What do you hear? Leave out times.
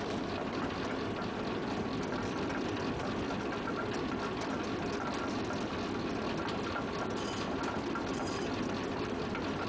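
Circular sawmill's engine running steadily without cutting, with scattered sharp knocks of wood on wood as the log is blocked on the carriage with a 2x4.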